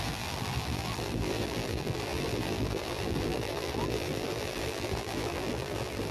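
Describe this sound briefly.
Beach ambience: wind buffeting the microphone over the wash of surf.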